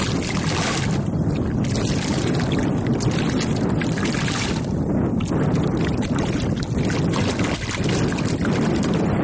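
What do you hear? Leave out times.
Wind buffeting the microphone.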